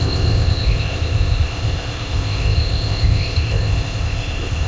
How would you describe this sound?
Soundscapes > Nature
Howler monkey howling in the evening jungle
A howler monkey is calling in the evening jungle near Monteverde in Costa Rica. Some birds are singing, cicadas are chirping, and the wind is rustling through the trees. Recorded with an iPhone 12 Pro.